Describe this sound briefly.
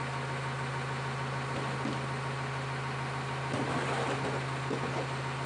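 CCC rear-loader garbage truck idling steadily while carts are tipped into its hopper.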